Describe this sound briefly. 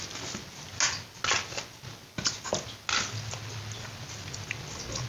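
Raw bone-in mutton pieces being laid by hand into a stainless steel pot.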